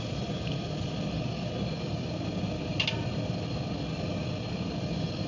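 A steady low rumble, with a single sharp clink of a metal utensil against the aluminium cooking pot about three seconds in.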